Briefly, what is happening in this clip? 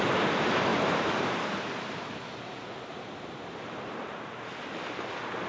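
Small waves washing onto a sandy beach.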